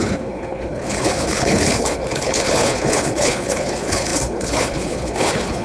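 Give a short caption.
Clear plastic bag crinkling and rustling as it is handled.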